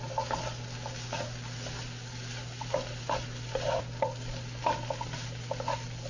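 Vegetables stir-frying in a nonstick wok, turned with a wooden spatula: a light sizzle with irregular scrapes and knocks of the spatula on the pan, busiest about two and a half to four and a half seconds in, over a steady low hum.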